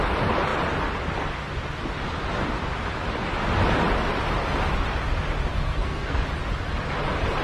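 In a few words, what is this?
water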